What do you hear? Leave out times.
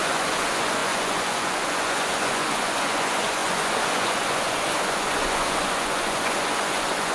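Fast, turbulent river rushing steadily over rocks.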